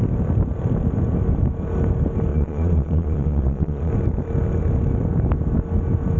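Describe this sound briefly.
Honda CT125's single-cylinder engine running at a steady cruise, with wind rushing over the microphone. The level stays even, with a steady hum and no gear changes or sudden noises.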